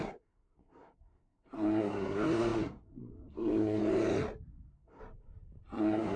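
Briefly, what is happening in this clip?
A bear's calls.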